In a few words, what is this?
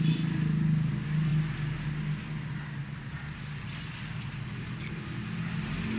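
vehicle engine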